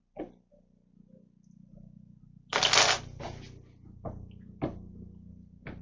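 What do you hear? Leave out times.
Tarot cards being shuffled.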